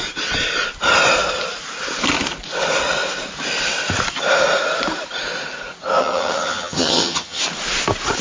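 A man breathing hard and wheezily, about one breath a second, from the effort of lifting a mountain bike over a stile, with a few sharp knocks near the end.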